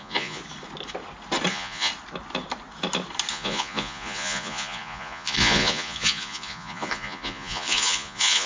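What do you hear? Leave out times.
Hex 8 tool working the oil drain plug on a Porsche 986 Boxster's sump.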